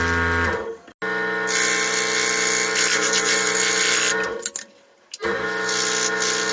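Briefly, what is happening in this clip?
A small handheld electric drill whines steadily as it bores starter holes through a thin wood blank.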